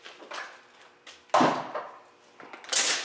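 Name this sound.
impact wrench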